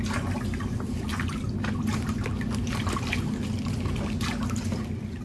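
Water trickling and splashing in a pedicure spa chair's foot basin as the feet are washed, over a steady low hum. It fades out near the end.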